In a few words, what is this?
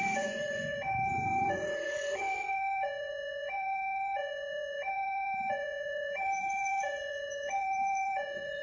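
crossing alarm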